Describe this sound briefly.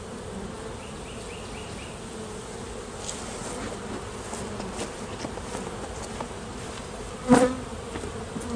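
Honey bees buzzing steadily around an open hive. A few short, sharp knocks stand out above the buzz.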